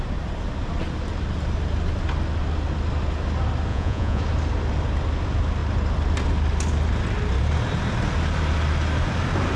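Vehicle engine running close by, a steady low hum over general street traffic noise.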